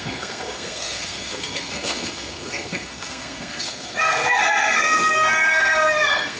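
A rooster crows once, a single call of about two and a half seconds starting a little after halfway, over a low, quiet background.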